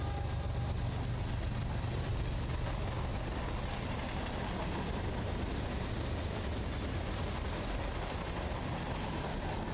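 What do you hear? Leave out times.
Horn of a Norfolk Southern GE ES44AC diesel locomotive sounding a series of long blasts.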